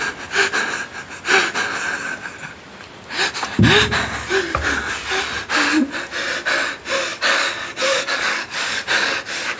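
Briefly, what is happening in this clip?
A young man crying in gasps, ragged breaths and short whimpering cries.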